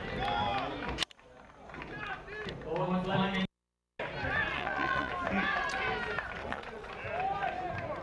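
Indistinct voices talking at a football game, with no clear words. About a second and a half in the sound drops away, and around three and a half seconds in it cuts out completely for a moment before the voices resume.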